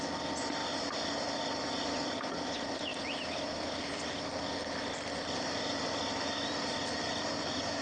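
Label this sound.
insects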